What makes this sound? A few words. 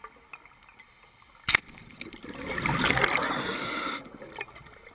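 scuba bubbles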